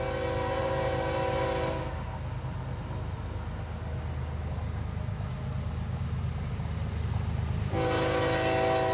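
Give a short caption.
Canadian Pacific GE AC4400CW diesel locomotive approaching with its engine rumble growing louder. It sounds its multi-tone air horn in the grade-crossing pattern: long, long, short, long.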